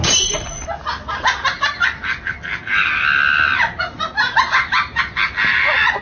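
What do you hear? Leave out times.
Heavy metal chain clinking and scraping as it is dragged over stone paving, in quick, uneven jerks with each tug.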